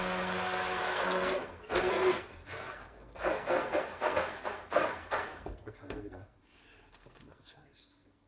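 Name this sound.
stick blender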